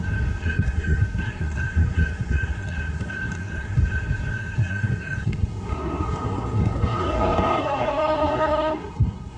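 Locomotive air horn from an approaching train, not yet in sight: one long steady blast lasting about six seconds, then after a short break a second, fuller and louder blast of about three seconds. A low rumble runs underneath throughout.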